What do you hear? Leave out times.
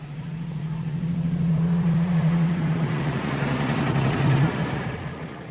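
A bus engine running.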